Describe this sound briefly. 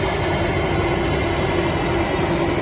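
Jet engines of a four-engined Airbus A340 running at low power as it taxis, a steady rush with a faint high whine.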